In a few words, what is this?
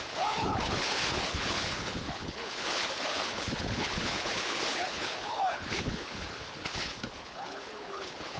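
players shouting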